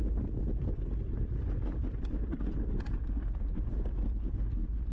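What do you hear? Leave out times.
Wind buffeting the microphone of a mountain biker's camera while riding, over a steady low rumble of tyres on the trail, with frequent short knocks and rattles from the bike on rough ground.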